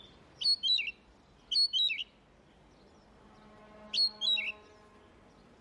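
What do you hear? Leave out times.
Oriental magpie-robin singing: short phrases of clear, sharp whistled notes that slide up and down, with pauses between them.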